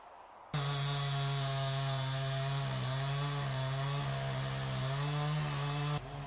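Chainsaw engine running at high revs, a loud steady buzz with small dips in pitch, starting abruptly under a second in and stopping abruptly near the end; a quieter motor drone follows.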